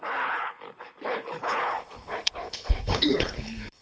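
Animal-like growls and snarls in a run of short, harsh bursts, followed by low rumbling with a few sharp knocks that cuts off suddenly just before the end.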